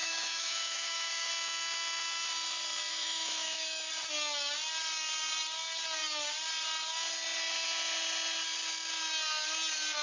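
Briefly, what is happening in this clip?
Oscillating multi-tool cutting through a wooden cabinet top with its plunge blade.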